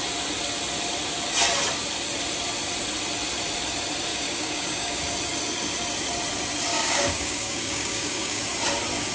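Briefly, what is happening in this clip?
Homemade sawmill running steadily as an old coconut log on the rail carriage is fed through the blade, a continuous machine whir with a few short knocks.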